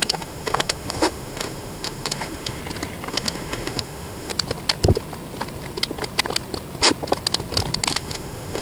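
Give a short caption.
Thin wooden jigsaw puzzle pieces clicking and scraping on a tabletop as they are picked up, slid and fitted: a faint, rapid, irregular patter of small taps, with a few louder knocks.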